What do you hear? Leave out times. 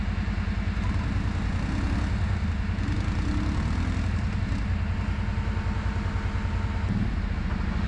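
ATV engine running at a steady, even speed with no revving.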